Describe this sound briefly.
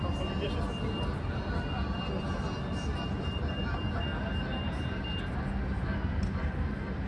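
Busy city street ambience: passers-by talking and traffic running.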